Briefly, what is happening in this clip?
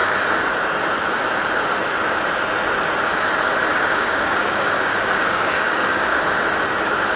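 Handheld hair dryer blowing steadily as it dries wet hair: a constant rush of air and motor noise.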